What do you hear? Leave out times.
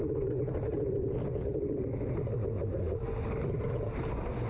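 Kawasaki 1100 two-stroke triple of a stand-up jet ski running steadily under way, with water spray and wind on the microphone. The engine is not running right.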